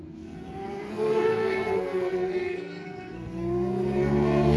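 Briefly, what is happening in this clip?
Road-racing motorcycles passing one after another, each engine note rising and falling in pitch as the bike accelerates and backs off, swelling louder with every pass.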